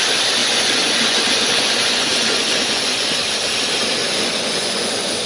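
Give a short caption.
Steam hissing steadily from a standing LMS Black Five steam locomotive.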